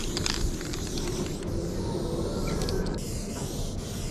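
A steady hiss, with a few soft clicks near the start.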